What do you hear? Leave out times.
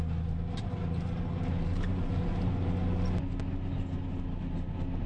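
Fendt 820 tractor's six-cylinder diesel engine running steadily under ploughing load, heard from inside the cab.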